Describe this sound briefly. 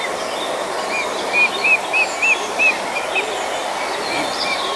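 Birdsong from several small birds.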